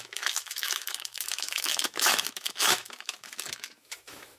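Wrapper of a 2019 Topps Series 2 baseball card pack crinkling and tearing as it is ripped open by hand, a run of sharp rustles that thins out near the end.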